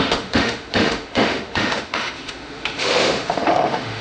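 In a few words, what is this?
hammer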